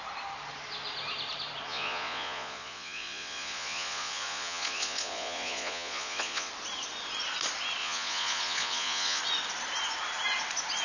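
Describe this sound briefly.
Outdoor forest ambience: a steady hiss with occasional bird chirps, under close handling noises of sticks being lashed with cord and mud being worked by hand.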